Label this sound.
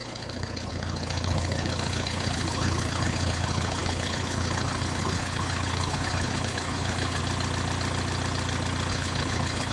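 tractor engine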